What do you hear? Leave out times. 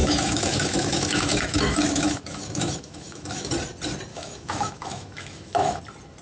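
Wire whisk beating egg and sugar in a ceramic bowl.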